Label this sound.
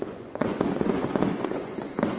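crackling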